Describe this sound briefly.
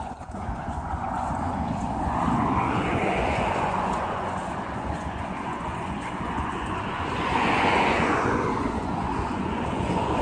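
Road traffic on an adjacent multi-lane road.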